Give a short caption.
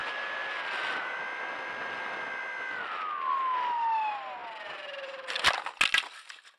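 Electric motor and propeller of a Bixler 3 foam plane whining steadily over wind rush.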